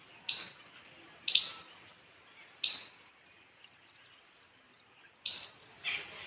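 A bird calling in short, sharp, high chirps, four in all, spaced irregularly about one to two and a half seconds apart, over faint outdoor background.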